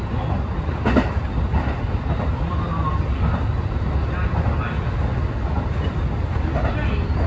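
Kintetsu express train running at speed, heard from inside the front car: a steady low rumble of wheels on rail, with one sharp knock about a second in.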